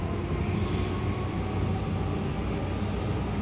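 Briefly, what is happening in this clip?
MTR M-Train electric multiple unit running in a tunnel, heard from inside the car: a constant rumble of wheels on track with steady motor tones.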